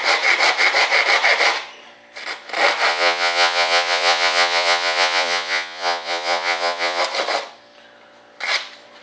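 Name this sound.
woodworking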